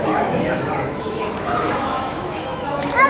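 Children's voices and background chatter echoing in a large hall, with a short high-pitched rising call from a child about three seconds in.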